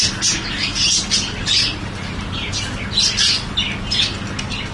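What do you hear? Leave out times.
Budgerigars chattering and chirping in fast bouts.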